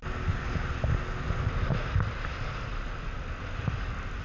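Inflatable boat running through choppy sea: wind buffeting the microphone and water rushing along the hull, with several low thumps as the hull slaps the waves, the loudest about two seconds in.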